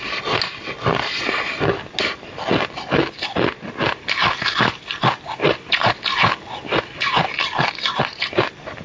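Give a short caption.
Close-miked crunching bites and chewing of a hard, sugar-coated purple sweet slab. Rapid crackling snaps come one after another as the crust breaks in the mouth.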